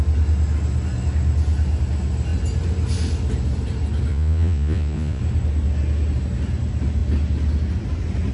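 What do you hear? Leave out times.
Freight train rolling past at close range, its cars making a steady heavy low rumble.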